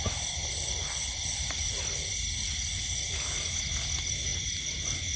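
Steady night chorus of crickets and other insects, several high trilling pitches held evenly throughout.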